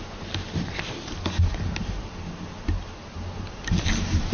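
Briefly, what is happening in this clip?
Soft rustling and low bumps of handling close to the microphone beside a cat.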